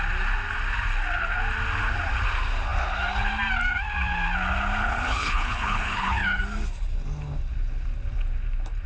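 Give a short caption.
Drift car's engine revving up and down while its tyres squeal.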